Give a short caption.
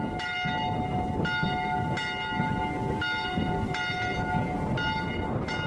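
Church bells ringing continuously, struck over and over in a steady rhythm, their several clanging tones sustaining between strikes.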